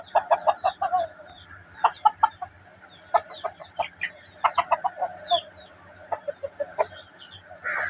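Aseel chickens clucking in quick runs of short, clipped clucks, several bouts with brief pauses between.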